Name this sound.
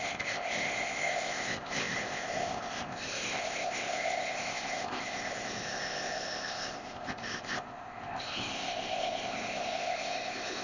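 wood lathe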